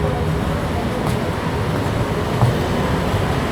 Bitan Rd., 新店區, New Taipei City - around the corner
Light rain, Thunder sound, Traffic Sound
Zoom H2n MS+ XY
28 July 2015, ~15:00